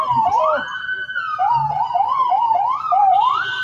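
Police siren in quick rising sweeps, about three a second, then climbing to one steady held tone near the end.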